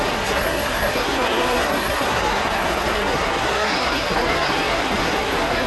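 Steady rumble of parking-garage ambience with distant traffic, and a faint knock near the end.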